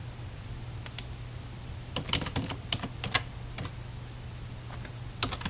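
Computer keyboard typing in short scattered runs: two taps about a second in, a quicker run of keystrokes in the middle, and a few more near the end, over a low steady hum.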